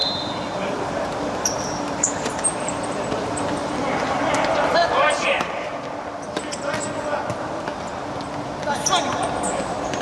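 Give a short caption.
Futsal being played in a reverberant sports hall: players shouting and calling to each other, with the knocks of the ball being kicked and bouncing on the court.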